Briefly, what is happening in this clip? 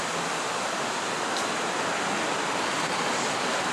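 Steady, even rushing background noise with no distinct events, strongest in the upper range.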